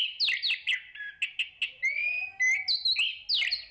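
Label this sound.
thrush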